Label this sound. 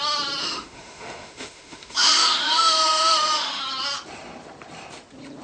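lamb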